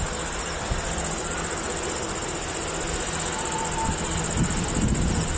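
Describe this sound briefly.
Insects trilling steadily, a high, fast-pulsing buzz that runs on without a break.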